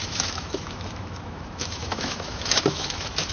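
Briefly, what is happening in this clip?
Plastic bags and foil wrappers crinkling and rustling as rubbish is handled, with a few sharp knocks.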